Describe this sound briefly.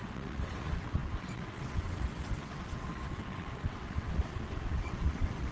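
Motorcycle engine running at low road speed under dense traffic and road noise, with wind rumbling and buffeting the microphone.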